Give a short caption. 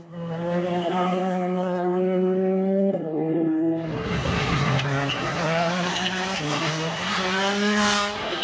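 WRC Rally1 cars driven flat out on a rally stage, several in succession: their turbocharged four-cylinder engines rev up and drop back through quick gear changes as each car passes. The sound cuts abruptly from one car to the next several times.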